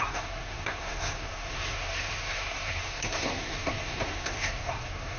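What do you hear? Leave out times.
Spice masala paste sizzling in a steel kadai while a steel spatula stirs and scrapes through it.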